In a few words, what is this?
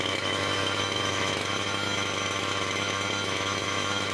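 RC car engine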